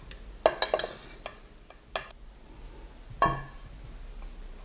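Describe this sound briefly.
Metal spoon scraping and knocking against a ceramic plate and bowl as diced vegetables and herbs are pushed into the bowl and stirred. It gives a few separate clinks and taps.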